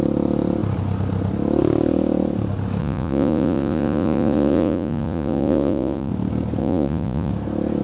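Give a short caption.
Single-cylinder off-road engine of the machine carrying the camera, running along a dirt trail.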